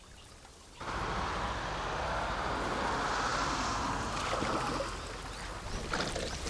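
Water splashing and trickling around a small rowboat worked with oars, starting about a second in, with a few louder splashes near the end.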